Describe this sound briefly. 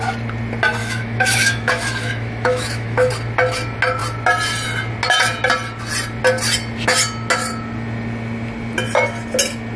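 Steel spoon scraping and clinking against a stainless-steel bowl as thick ground-rice batter is scraped out into a steel wok: a run of irregular clinks and scrapes over a steady low hum.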